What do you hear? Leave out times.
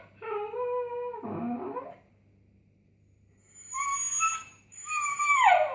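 A dog whining and howling in four drawn-out calls with short pauses between them, the third sliding down in pitch.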